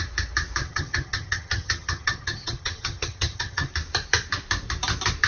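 Fork beating eggs into a wet batter in a bowl, clicking against the bowl in a fast, even rhythm of about seven strokes a second.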